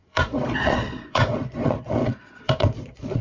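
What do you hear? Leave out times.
A hand brayer rolled back and forth over paper through wet metallic acrylic paint, giving a sticky rasping rub.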